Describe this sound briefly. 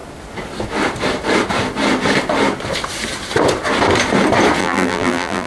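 Wooden ceiling beams being scrubbed and wiped by hand during acid cleaning: irregular rubbing and scraping on the wood, with scattered knocks and clicks.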